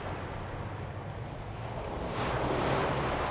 at the seaside, Sound waves, Aircraft flying through
Zoom H2n MS+XY + H6 XY